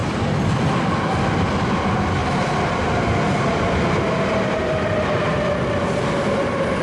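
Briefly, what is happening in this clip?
Madrid Metro electric trains in an underground station.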